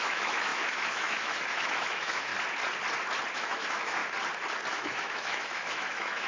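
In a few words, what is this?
applause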